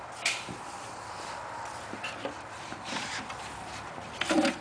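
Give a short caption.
Rustling of woven plastic feed sacks and knocks of plastic buckets being handled, with footsteps on a hard floor, while sheep feed is measured out.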